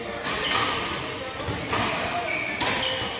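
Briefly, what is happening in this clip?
Badminton rally.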